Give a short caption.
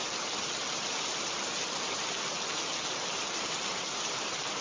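Heavy rain falling steadily: an even hiss of many drops, unchanging throughout.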